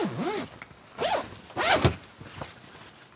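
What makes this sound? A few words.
zipper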